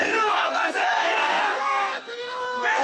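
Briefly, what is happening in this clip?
Crowd of men shouting slogans together in long, loud bursts, with short thinner breaks between them.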